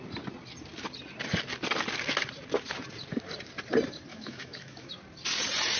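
Scattered knocks and clanks of steel tyre levers and tools working a tractor tyre, then a short loud hiss of compressed air from an air hose held to a tractor inner tube, lasting under a second and cutting off abruptly.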